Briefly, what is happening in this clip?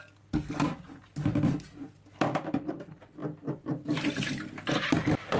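A hand scrub brush scrubbing plastic keyboard keycaps in soapy water, in short repeated strokes, with water sloshing.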